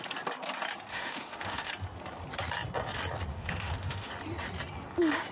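Bicycle rolling along a trail: irregular clicks and rattles, with a low rumble from the tyres that sets in about one and a half seconds in.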